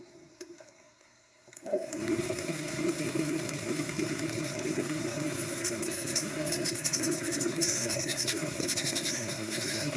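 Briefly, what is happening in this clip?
Metal lathe running steadily.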